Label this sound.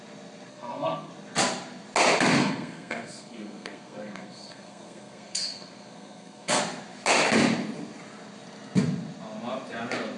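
baseball bat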